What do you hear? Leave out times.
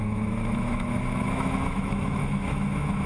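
Motorcycle engine running at steady cruising speed.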